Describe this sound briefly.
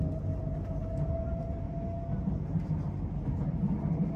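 Singapore MRT East-West Line train running between stations, a steady low rumble of wheels on track.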